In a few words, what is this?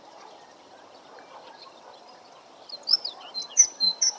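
bird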